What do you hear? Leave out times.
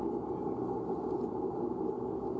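De Havilland Canada Dash 8 Q400's Pratt & Whitney PW150A turboprop and propeller idling on the ground, heard from inside the cabin beside the engine: a steady, even drone with a low hum.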